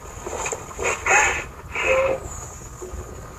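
A woman's faint sobbing and whimpering, heard through laptop speakers, in a few short cries in the middle, with a single soft click just after the start.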